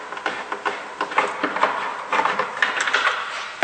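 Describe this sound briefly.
A hand screwdriver backing out the cross-head screws that hold a car tail light.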